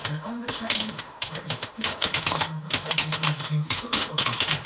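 Computer keyboard keys clicking rapidly as a hand types or presses across them, in quick irregular runs that grow denser in the second half.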